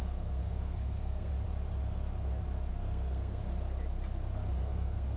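Caterham Seven's four-cylinder engine idling steadily while the car sits stationary, a constant low hum.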